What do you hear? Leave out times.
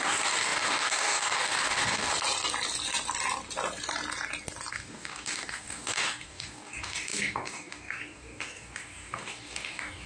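Sabudana (sago) papad deep-frying in hot oil in a small kadhai.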